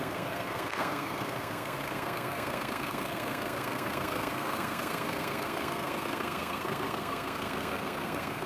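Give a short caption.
Farm tractor's diesel engine running steadily at idle.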